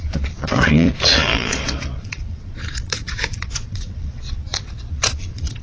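Paper crafting handling: small clicks and rustles of cardstock and peeled foam-dimensional backings, with a louder rub about half a second in as a cardstock panel is pressed down onto the card base.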